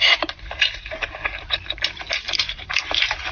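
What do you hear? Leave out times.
Close-miked eating of spicy hotpot noodles: wet chewing and slurping, with many small irregular clicks and scrapes of chopsticks in the dish.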